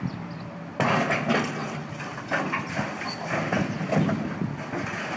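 Demolition of a brick hotel tower: a sudden crash about half a second in, followed by a run of knocks and clattering from falling brick and debris. A steady low engine hum runs underneath.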